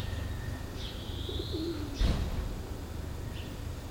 Place du Maréchal Foch, La Rochelle, France - La Rochelle Saturday morning pré-deconfinement?
La Rochelle Saturday morning pré-deconfinement?
it runs this morning at 7 a.m.
4 x DPA 4022 dans 2 x CINELA COSI & rycote ORTF . Mix 2000 AETA . edirol R4pro
France métropolitaine, France, 25 April 2020, 07:10